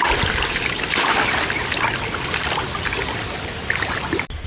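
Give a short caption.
Shallow water splashing and sloshing around a person wading and handling water plants.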